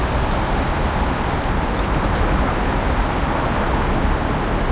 Big City Noise 15072021
This is a real reording sound file from the big city. Please write in the comments where you used this sound. Thanks!
sound, street, soundscape, traffic, big, city, ambience, autos, ambient, noise